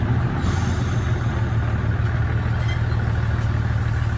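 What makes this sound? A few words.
diesel engine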